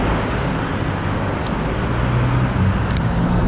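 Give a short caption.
Road traffic on a busy street: a steady rush of tyres and engines with low rumble, swelling several times as cars pass close by.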